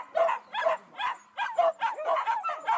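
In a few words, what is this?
dog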